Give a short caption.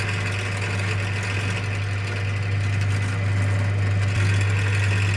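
Bench drill press motor running with a steady low hum, its small bit spotting hole marks through a paper template on a polished metal plate.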